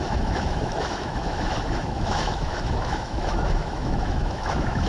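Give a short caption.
Water rushing and splashing along the hull of a First 30 sailboat moving under sail, with wind buffeting the microphone.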